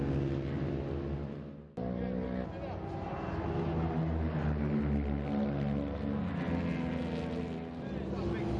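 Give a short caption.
Single-cylinder four-stroke Suzuki 450 race bike engine running and being revved in the paddock, heard in several short joined clips.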